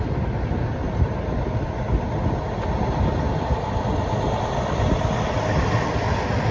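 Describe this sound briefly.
Semi truck on the move, heard from inside the cab through an open side window: a steady low engine and road rumble with a rush of wind and road noise.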